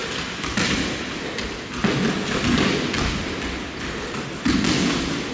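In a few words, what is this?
sparring impacts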